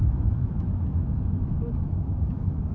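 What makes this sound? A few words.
vehicle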